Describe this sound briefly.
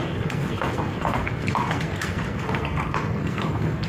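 Several dogs eating dry kibble from a shallow metal tray, with irregular crunching and sharp clicks of kibble against the metal.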